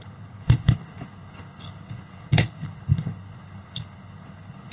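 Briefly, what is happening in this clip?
Plastic building bricks clicking as pieces are snapped and pressed together by hand.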